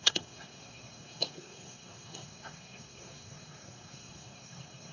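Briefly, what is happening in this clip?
Insects trilling steadily at a high pitch in the surrounding trees.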